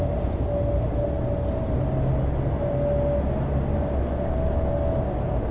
Crescent Heights, Calgary, AB, Canada - Really Deep Grate
There was a really deep grate that hummed a little so I tried jamming the recorder in but it didn't work. So I leaned it against the wall and tried my best to block the wind with a hat. Also, there were people arguing across the street so that was amusing as well
Zoom H4n Recorder